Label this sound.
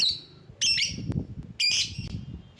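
lovebird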